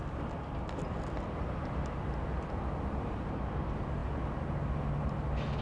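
Diesel locomotive running as it moves slowly through a rail yard: a steady low engine hum over a broad rumble, growing a little louder toward the end.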